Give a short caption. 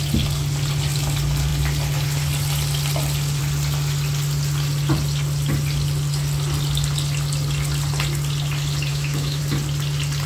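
Potato and vegetable slices sizzling in oil in a grill pan on a gas stove, a steady hiss with a few light clicks as they are turned with a fork. A steady low hum runs underneath.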